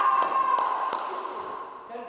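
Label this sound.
football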